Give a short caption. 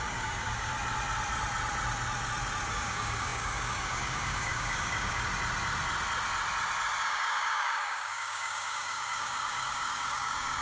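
Truck engine running steadily, with a high whine over a low rumble.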